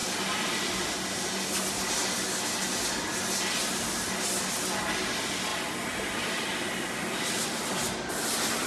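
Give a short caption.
Engine lathe turning a steel shaft with coolant pouring onto the cut.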